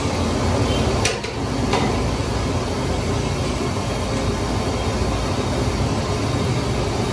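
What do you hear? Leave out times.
Large high-pressure gas burners under big aluminium cooking pots, running with a steady loud rush.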